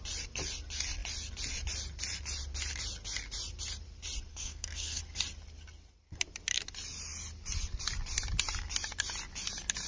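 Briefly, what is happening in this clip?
Aerosol can of Rust-Oleum high-temperature primer spraying onto a steel wood stove, hissing in many short bursts.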